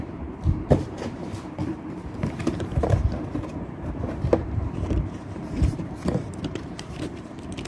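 Cardboard cosmetic boxes and a paper card being handled: scattered light taps, knocks and rustles of packaging.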